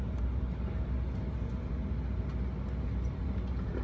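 Airliner cabin noise while taxiing after landing: a steady low rumble of the jet engines at idle and the wheels rolling on the taxiway.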